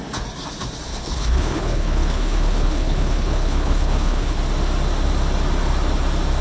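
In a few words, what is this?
tractor engine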